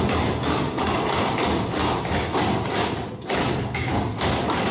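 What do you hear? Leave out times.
Royal Deluxe ceiling fan running with 10 to 15 kg of bags hung from its hub.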